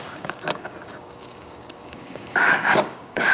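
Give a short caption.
Vinyl decal being pressed onto a plastic seat back with a plastic squeegee.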